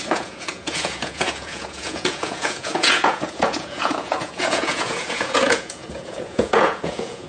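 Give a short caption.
Hands unpacking and handling a GoPro HERO8 Black camera and its plastic packaging on a tabletop: irregular rustling and scraping of plastic with scattered clicks and taps.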